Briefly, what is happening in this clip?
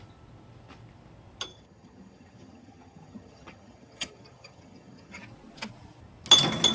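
Homemade metal lathe turning a cast aluminum bar between centers.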